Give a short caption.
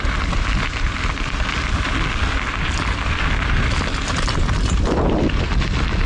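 Wind buffeting the microphone over the crunch and rattle of 50 mm Goodyear Connector 700c gravel tyres rolling on a loose, stony gravel road.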